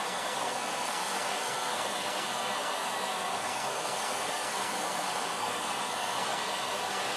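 Handheld propane torch burning steadily with a loud hiss, cut off suddenly near the end. It is preheating a thick stainless steel plate for soldering.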